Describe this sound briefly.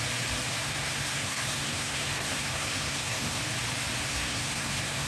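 Flour-coated chicken tenders frying in hot oil in a stainless steel pan: a steady sizzling hiss of bubbling oil.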